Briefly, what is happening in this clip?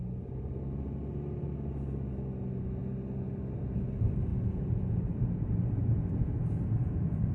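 Kia Seltos's engine and road noise heard from inside the cabin.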